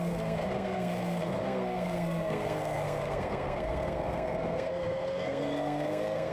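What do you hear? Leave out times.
Porsche 911 race car's flat-six engine running hard at high revs. The note holds steady for long stretches.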